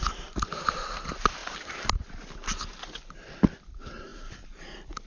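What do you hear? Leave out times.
A hiker's boots scuffing and thudding on bare rock with brush rustling while scrambling up a steep slab, with hard breathing from the effort.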